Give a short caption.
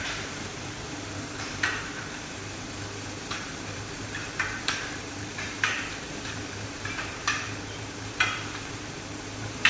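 Paint-brush combing machine running: a steady electric-motor hum under the spinning combing drum.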